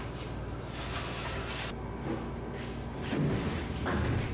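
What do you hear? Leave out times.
Short clicks and knocks of small die-cast and plastic model-car parts being handled and pried apart on a tabletop.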